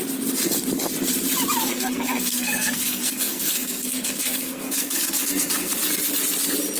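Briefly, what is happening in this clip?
Stick brooms (walis tingting) sweeping a dirt yard scattered with dry leaves, a continuous run of quick scratchy strokes, over a steady low drone with a few faint bird chirps.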